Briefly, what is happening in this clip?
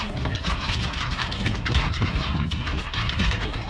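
Wind buffeting the microphone on an open boat at sea: a steady rushing hiss over a heavy, uneven low rumble.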